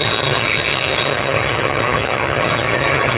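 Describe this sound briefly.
Wet onion-tomato masala sizzling in a steel kadhai over a gas burner: a steady hiss with faint pops.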